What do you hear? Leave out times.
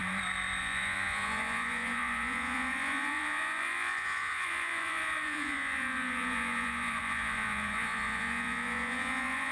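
Kawasaki ZX-6R's inline-four engine at high revs on track, heard from on board. The engine note climbs and falls through the corners, broken by several sudden jumps in pitch at gear changes, under steady wind noise.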